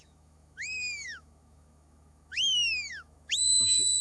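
Shepherd's whistle blown by a sheepdog handler as commands to his working dog: four separate high notes. The first is short and steady, the second rises and falls, the third is a falling glide, and the fourth is a long steady note that drops off at its end.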